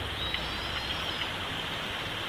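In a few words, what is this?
bird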